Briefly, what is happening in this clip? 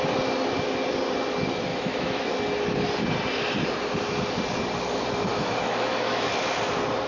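Boeing 737-8 MAX's CFM LEAP-1B turbofan engines running at idle.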